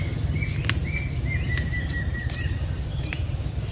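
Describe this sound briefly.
Wild birds calling in strings of short, repeated chirping notes over a low, steady outdoor rumble, with a few light snaps as tea leaves are picked by hand.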